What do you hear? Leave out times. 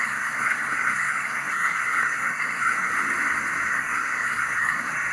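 The factory-fitted DCC sound decoder in a Bachmann GWR 94XX pannier tank model playing its water-tank-filling effect through the model's small speaker: a steady rush of water pouring into the tank.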